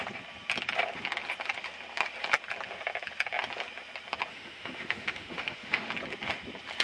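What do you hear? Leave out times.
Irregular crunching and sharp crackles of crusted snow being walked on, a dense run of small clicks.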